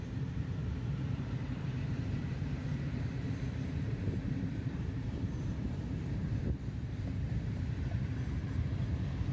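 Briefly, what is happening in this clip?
Freight train of cement hopper wagons rolling past.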